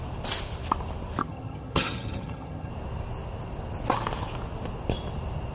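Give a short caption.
Tennis strokes and bounces on an outdoor hard court.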